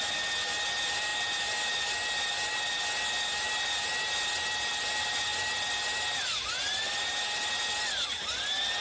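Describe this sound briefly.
Electric drill running a hone inside an engine block's cylinder sleeve, polishing the bore: a loud, steady motor whine.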